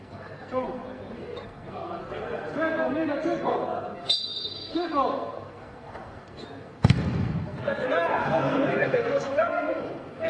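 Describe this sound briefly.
Players and onlookers talking and calling out on an indoor five-a-side football pitch.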